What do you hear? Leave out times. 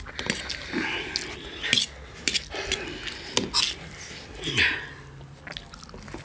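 Two people eating spicy instant noodles: slurping and chewing, with a fork clicking against a plate now and then.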